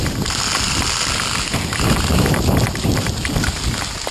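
Running footsteps thudding irregularly on grass, with worn gear jostling and a rustling hiss near the microphone.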